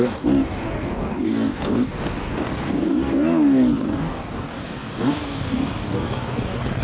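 Enduro motorcycle engine heard on board, revving up and down in repeated surges as the throttle is worked, then running lower and steadier for the last few seconds. A couple of short knocks are heard over the engine.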